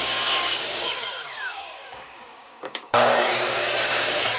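Electric compound miter saw cutting through wooden crown molding, its motor winding down with a falling whine over the first couple of seconds. About three seconds in the saw starts again suddenly and loudly, cuts, and begins to spin down near the end.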